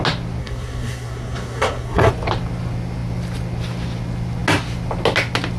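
Short metallic clunks and clicks from a Tesla drive unit's gearbox as its axle shaft is twisted by hand. The parking pawl is already engaged, so the gears only rock through their play. There are about six knocks, the loudest about two seconds in.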